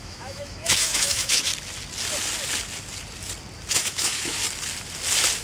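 Grass and watermelon vines rustling and crunching in several short bursts as watermelons are pulled from the vines and handled.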